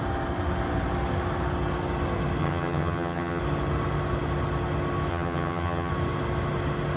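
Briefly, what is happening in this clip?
John Deere S780 combine harvester's diesel engine running steadily, a low rumble under a steady multi-tone whine.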